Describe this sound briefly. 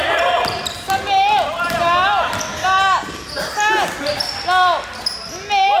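Basketball shoes squeaking on a sports-hall floor as players cut and stop: a run of short, sharp squeaks that rise and fall in pitch, with a ball bouncing.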